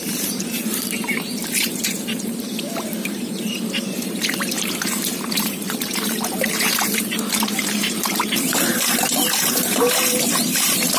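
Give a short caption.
Hands groping and splashing in shallow muddy water, with water trickling and dripping.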